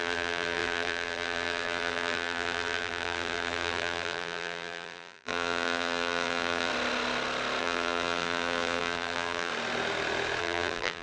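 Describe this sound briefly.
An electric drill clamped in a homemade wooden drill press stand, its motor running with a steady whine while a board is worked under the bit.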